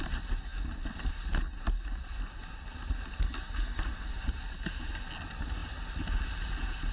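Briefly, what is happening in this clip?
Dog sled running over a packed snow trail behind a running team: a steady rumbling hiss of the runners on snow, with wind on the sled-mounted camera's microphone and a few sharp clicks from the sled.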